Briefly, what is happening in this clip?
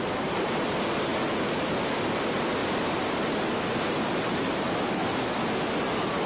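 Steady rush of the Iguazu Falls, a wall of water pouring and crashing down.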